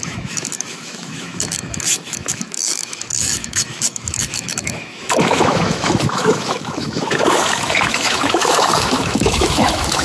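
Spinning reel being wound and handled, with small clicks and rubbing, then from about halfway, irregular water splashing as a hooked sea trout thrashes and is scooped into a landing net beside a kayak.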